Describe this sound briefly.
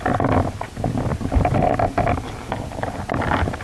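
Underwater sound heard through a GoPro's waterproof housing.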